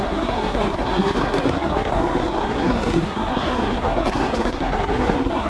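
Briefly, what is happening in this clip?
Passenger train running along the track, heard from an open coach window: a steady rumble and rush with wind buffeting the microphone, and occasional sharp clacks.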